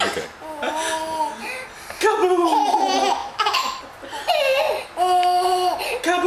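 A seven-month-old baby laughing in about five high-pitched bursts with short pauses between, one drawn out for about a second past the middle.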